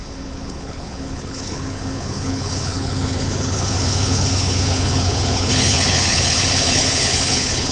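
A train passing: a low rumble that builds over several seconds, peaks past the middle with added hiss, then eases off near the end.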